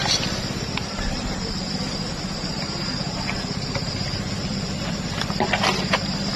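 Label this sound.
insects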